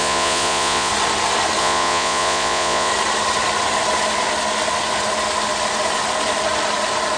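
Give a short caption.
High-pressure water jet spraying onto a homemade bladed turbine wheel, a steady hiss of spray mixed with the whir of the spinning wheel and its belt-driven generator, with a steady hum running through it.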